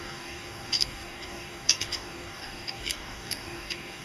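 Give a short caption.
Light metal clicks and snips from locking pliers working a short copper wire and terminal.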